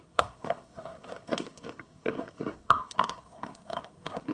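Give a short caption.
A person biting and chewing a block of crunchy chalk close to the microphone. It makes a quick, irregular run of sharp, dry crunches and crackles as the chalk breaks up between the teeth.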